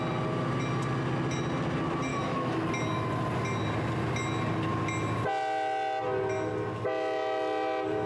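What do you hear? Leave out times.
EMD diesel locomotive engine running with a low rumble while its air horn sounds several long blasts.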